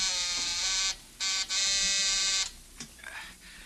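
House intercom phone buzzer buzzing, signalling the servant's quarters: a long buzz, a brief blip, then another long buzz that cuts off a little under three seconds in.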